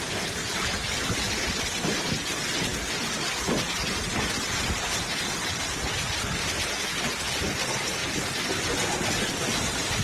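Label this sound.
hail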